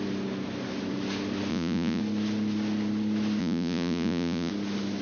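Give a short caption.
Sea-Doo GTX 170 personal watercraft's three-cylinder Rotax engine running at a steady cruise, with water hissing along the hull.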